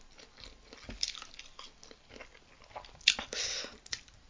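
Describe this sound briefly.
A person biting and chewing crunchy food close to the microphone: crisp crunches and wet chewing.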